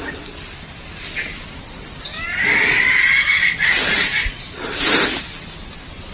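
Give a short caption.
Insects keep up a steady high drone in the plantation undergrowth.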